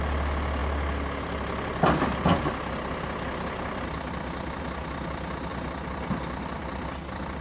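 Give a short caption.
Truck diesel engine idling steadily while the hydraulics work a Mählers 45B snow plough's blade.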